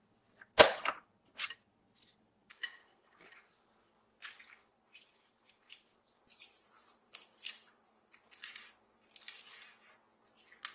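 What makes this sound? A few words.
spatula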